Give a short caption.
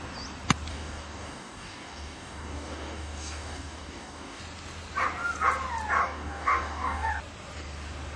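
German Shepherd puppy vocalizing during a tug game: short high yips and whines scattered through.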